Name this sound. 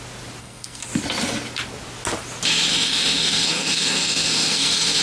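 hot air gun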